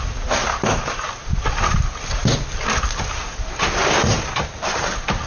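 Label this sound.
bamboo pole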